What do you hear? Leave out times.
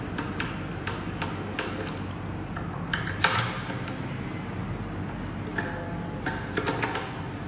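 String winder turning a ukulele tuning peg, tightening a new string, with irregular light clicks and ticks from the winder and tuner.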